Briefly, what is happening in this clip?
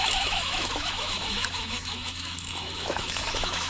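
Baitcasting reel cranking as a hooked bass is reeled in toward the boat.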